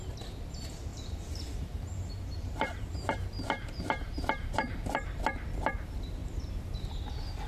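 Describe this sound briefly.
Knife chopping on a wooden cutting board.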